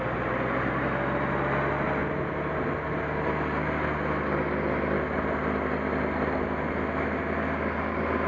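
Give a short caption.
Motorcycle engine running while riding, under a steady rush of wind and road noise, its pitch drifting a little as the throttle changes.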